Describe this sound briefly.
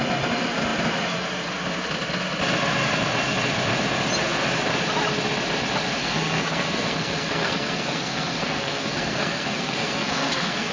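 5-ton rough terrain forklift's engine running as the machine drives and raises its mast, the sound changing abruptly several times.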